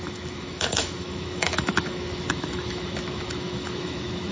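Keys being pressed on a Casio fx-115ES PLUS scientific calculator: a run of faint, sharp clicks, the loudest pair about a second in.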